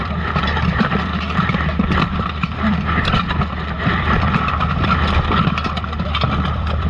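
Plate armour clanking and steel weapons knocking in a close armoured melee: irregular sharp knocks over a steady low rumble from armour and padding pressed against the microphone.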